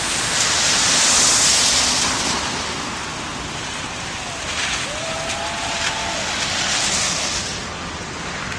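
Car tyres hissing on a rain-soaked road as vehicles pass, loudest in the first two seconds and again about seven seconds in, over steady rain noise.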